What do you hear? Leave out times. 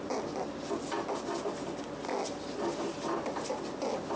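Irregular scratchy rustling and scrabbling as a young western gray squirrel is rubbed with a terry-cloth towel and wriggles in the hand.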